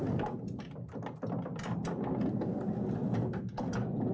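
Proof press clattering, a steady mechanical rumble with many quick clicks and knocks from its rollers and gears as the linocut block is re-inked.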